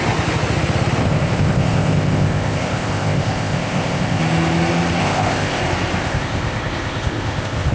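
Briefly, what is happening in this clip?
A high-deck tour bus's diesel engine running loudly as the bus passes close and pulls away up the road.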